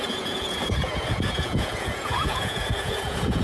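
Kids' battery-powered ride-on ATV running, its electric motor and gearbox giving a steady high-pitched whine that fades near the end. Irregular low thumps come through underneath from about half a second in.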